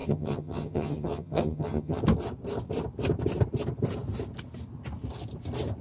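Rapid rubbing, scraping and clicking of plastic interior trim being handled at the door sill, about six scrapes a second, with one louder knock about two seconds in.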